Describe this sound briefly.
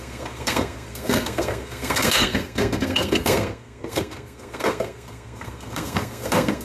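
Glass bottles and jars clinking and knocking against each other as they are shifted about on refrigerator door shelves, a string of separate clinks, some ringing briefly, over a steady low hum.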